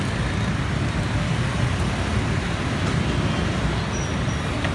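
Steady roadside traffic: a stream of motorbikes and cars going past with a constant low rumble, joined late on by a city bus passing close by as it draws up to the stop.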